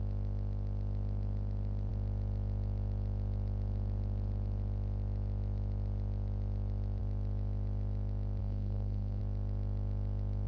ELECBuzz Electric Hum Buzz 50Hz 01 FC HOME C411
Buzz, Hum, Electric, Static